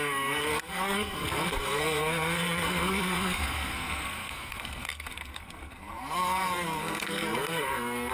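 KTM 125 two-stroke motocross bike engine revving hard under load, heard from on the bike: the pitch climbs and holds, drops off about three and a half seconds in, then climbs and holds again. Sharp knocks from the bike over the rough track are heard over it.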